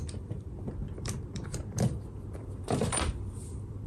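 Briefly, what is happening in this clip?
Small hard clicks and clinks of an Axial Capra crawler wheel being fitted onto its axle's hex hub.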